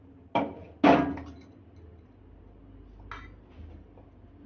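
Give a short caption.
Steel spoon clinking against a stainless steel bowl.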